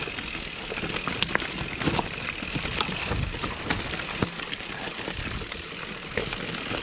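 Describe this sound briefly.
Mountain bike descending a rough woodland singletrack: a steady rumble of the tyres over dirt and stones, with many short knocks and rattles from the bike.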